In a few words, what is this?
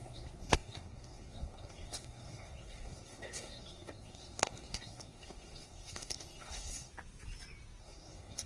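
footsteps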